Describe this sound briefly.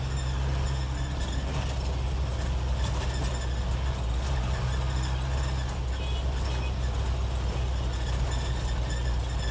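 1990s Mitsubishi diesel engine of a medium bus running steadily under way, heard from inside the cabin as a loud, low drone, with road and body noise over it.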